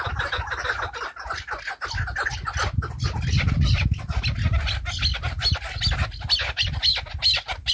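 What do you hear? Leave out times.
A partridge calling: a long run of rapid clucks that swells and fades in loudness.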